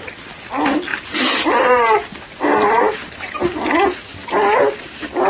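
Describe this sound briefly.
Newborn golden retriever puppies crying.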